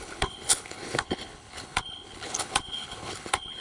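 Axe head striking the top of a wooden stake, driving it into the pond bed: five sharp, evenly spaced blows about one every 0.8 s, most followed by a short high ring.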